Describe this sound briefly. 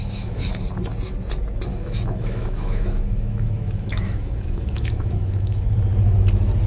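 Close-miked eating by hand: wet clicks and squelches of fingers mixing rice with oily curry on a plate, and mouth sounds of chewing, over a steady low hum.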